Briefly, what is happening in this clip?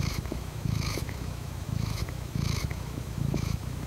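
Old orange tabby cat purring right at the microphone.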